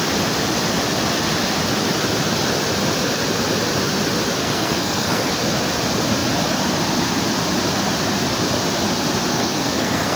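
Small waterfall pouring over a rock ledge into a pool: a steady rush of water.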